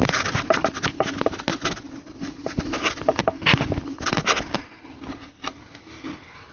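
Handling noise from the phone camera being held and set in place: a quick run of knocks, taps and rubbing clicks on the microphone, thinning to a few faint knocks about four and a half seconds in.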